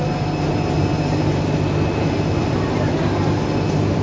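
Live-fish tanks with aeration running: a steady low hum from the pumps and the bubbling, churning water.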